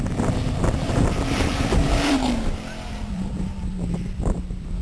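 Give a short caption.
Rally car passing at speed on a wet tarmac road.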